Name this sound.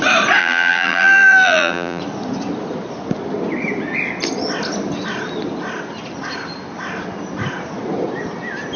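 rooster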